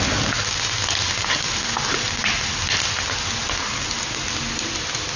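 Chopsticks stirring fried rice in a frying pan, making faint scattered light clicks and scrapes. The burner is switched off, so only a faint sizzle remains under them.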